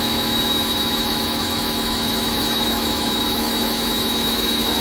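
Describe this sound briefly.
Electric pressure washer running steadily, its motor and pump giving an even whine with a high tone over the hiss of the water jet.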